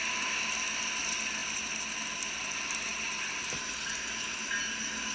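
Approaching freight train led by CN diesel locomotives: a steady rumble and rail noise, heard through a live railcam's audio.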